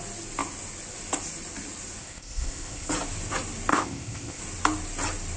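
A spoon stirring thick semolina and gram-flour batter in a bowl, with a steady faint scraping and light taps of the spoon against the bowl every second or so.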